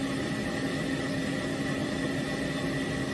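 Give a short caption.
Stand-mounted pet grooming dryer running steadily: a constant motor hum with a high whine over the rush of blown air.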